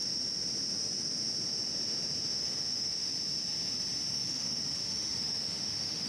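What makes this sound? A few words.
ambient noise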